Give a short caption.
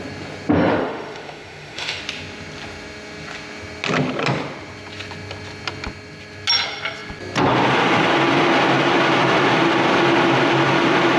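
A metal-working machine tool running steadily.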